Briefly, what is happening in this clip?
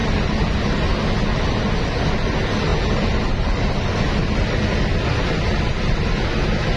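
Steady rumble and rush of tyre and wind noise from a vehicle travelling at highway speed, heard from inside it.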